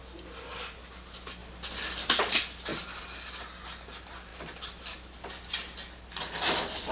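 Rigid foam insulation panel pieces rubbing and squeaking against each other and the wall as a hot-knife-cut piece is worked free and handled. The scratchy bursts are irregular, begin about one and a half seconds in and are heaviest near the end.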